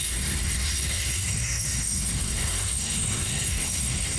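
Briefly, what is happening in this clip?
Double-stack intermodal well cars rolling past on the rails: a steady low rumble with a faint high-pitched wheel squeal over it.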